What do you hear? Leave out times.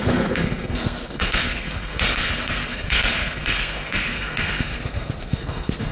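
Chalk tapping and scratching on a blackboard as figures are written.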